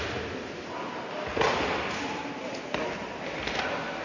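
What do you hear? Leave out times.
Three dull thumps of a body against the training mat as a partner, pinned in a wrist lock, is worked on the floor, with low voices murmuring around.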